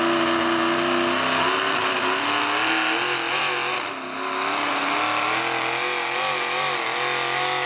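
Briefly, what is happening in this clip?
Gas engine of a 4x4 pickup, with open exhaust stacks through the hood, run at full throttle while pulling a weight-transfer sled.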